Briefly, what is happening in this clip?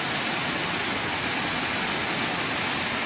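Muddy floodwater rushing in a fast torrent, a steady dense rush of water.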